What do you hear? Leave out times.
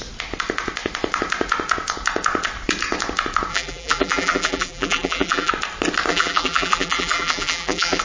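Rapid ASMR mouth sounds made into a cupped hand close to a microphone.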